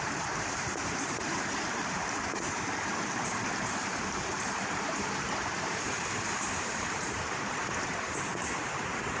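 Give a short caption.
A creek in flood after heavy rain, running high and fast.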